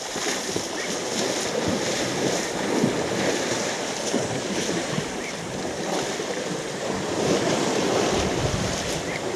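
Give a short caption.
African elephants splashing and sloshing through a shallow waterhole, a steady noisy wash of water with wind buffeting the microphone. It swells a few times.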